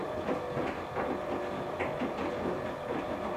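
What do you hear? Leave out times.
Electrolux EWF9042R7WB front-loading washing machine running with a steady hum and irregular knocking and clattering, the vibration knocking it shows with a light load.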